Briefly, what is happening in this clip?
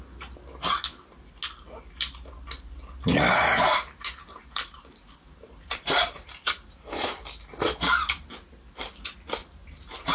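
A man slurping hot spaghetti noodles and chewing close to the microphone.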